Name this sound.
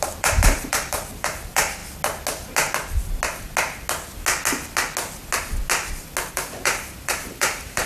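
chalk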